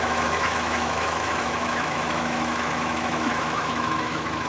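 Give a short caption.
A steady mechanical hum, like a small motor running, with several held tones.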